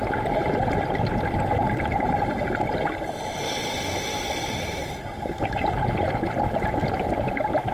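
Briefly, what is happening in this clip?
Scuba diver breathing through a regulator underwater.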